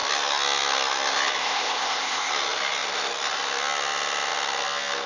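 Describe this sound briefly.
Small electric drive motor and gears of a 1:20-scale Double E RC road roller whining steadily as the toy drives slowly across dirt, the pitch wavering slightly as it moves.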